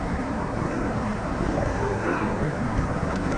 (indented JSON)
{
  "title": "Estrada Gaspar Corte-Real, Angra do Heroísmo, Portugal - Clube Nautico",
  "date": "2019-11-08 11:27:00",
  "description": "These recordings are part of the Linschoten Workshop, a work done with the students of the Francisco Drummond school of eighth year.\nA sound landscape workshop with which a mapping has been made walking the city of Angra do Heroísmo, a world heritage site, through the Linschoten map, a map of the XVi century, which draws the Renaissance city. With the field recordings an experimental concert of sound landscapes was held for the commemorations of UNESCO. 2019. The tour visits the city center of Angra. Jardim Duque da Terceira, Praça Velha, Rua Direita, Rua São João, Alfandega, Prainha, Clube Náutico, Igreja da Sé, Igreja dos Sinos, Praça Alto das Covas, Mercado do Duque de Bragança-Peixeria.\nRecorded with Zoom Hn4pro",
  "latitude": "38.65",
  "longitude": "-27.22",
  "altitude": "6",
  "timezone": "Atlantic/Azores"
}